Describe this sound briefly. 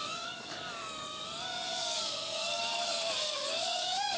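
FPV racing quadcopter's brushless motors whining in flight. The pitch keeps rising and falling with the throttle.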